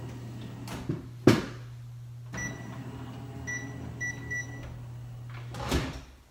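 Under-counter microwave drawer being loaded and started. A glass bowl is set in with two sharp knocks, then come several short keypad beeps as the time is entered. The drawer slides shut about five and a half seconds in, and after a final beep the oven starts running with a steady hum.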